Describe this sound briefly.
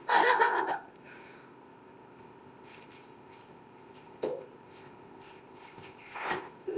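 Two people drinking soda from plastic bottles held in their mouths, hands-free: a few short breathy bursts and bottle knocks.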